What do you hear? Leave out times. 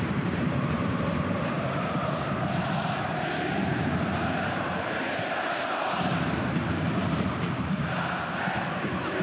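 Football stadium crowd making steady noise.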